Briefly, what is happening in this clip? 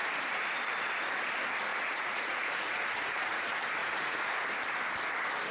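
Audience applauding in a small theatre.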